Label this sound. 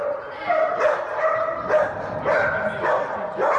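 dog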